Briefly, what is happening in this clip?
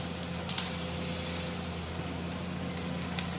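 SANY SY235C excavator harvester's diesel engine running steadily as its SP 761LF harvesting head works pine.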